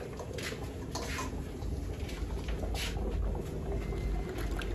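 Stainless steel bowl being handled, with scattered light knocks and scrapes, as seasoned fish pieces are tipped from it into a pot of broth, over a steady low rumble from the boiling pot.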